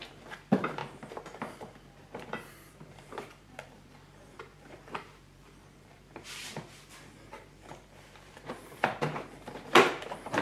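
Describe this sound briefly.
Hard plastic lawnmower cover being handled and pressed into place: irregular clicks, knocks and rustles.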